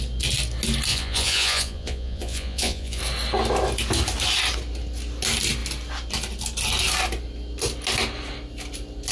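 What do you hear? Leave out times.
Tiny homemade fingerboard clicking and clattering on a porcelain sink under fingertips, its small wheels and deck knocking against the ceramic, with short rolling scrapes in between.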